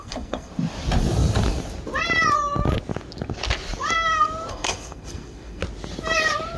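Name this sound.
cat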